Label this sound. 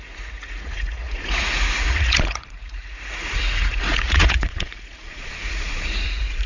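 sea waves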